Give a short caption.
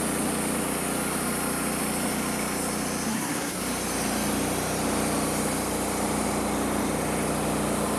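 Small carbureted gasoline engine on a band sawmill running steadily under load as its extremely dull band blade cuts through a log.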